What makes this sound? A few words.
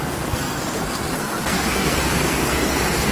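weir water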